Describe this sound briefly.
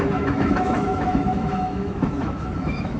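Railway passenger coach rolling slowly over jointed track: a steady rumble with wheels clicking over rail joints and brief squeals from the wheels, heard from an open coach window.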